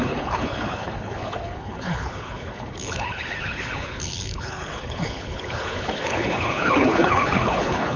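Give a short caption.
Seawater lapping and washing against shoreline rocks, a steady wash with wind on the microphone.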